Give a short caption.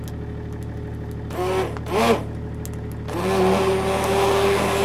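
Handheld immersion blender puréeing boiled potatoes in a pot.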